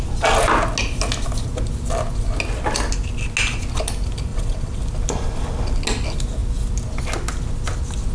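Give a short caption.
Plastic wiring connectors and a wiring harness being handled and plugged together: scattered light clicks and rustles of wires, with a few sharper clicks.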